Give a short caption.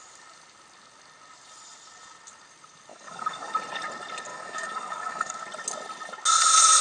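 Scuba diver breathing through a regulator underwater.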